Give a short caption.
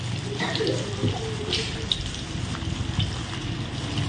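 Tap water running into a sink, with a few short knocks scattered through.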